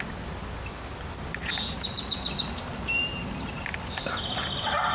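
Songbirds singing over a low steady outdoor background: a few high whistled notes and a quick run of about six repeated notes, then a buzzy trill about four seconds in. A brief louder noise comes near the end.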